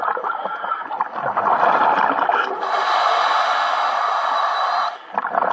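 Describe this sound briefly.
Scuba diver's breathing through a regulator, heard underwater: gurgling bubble noise.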